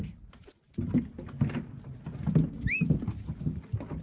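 Sheep jostling and shuffling close by, their hooves and fleece scuffing in wet grass and mud, with irregular knocks. A single sharp click about half a second in and a couple of short high chirps near the three-second mark.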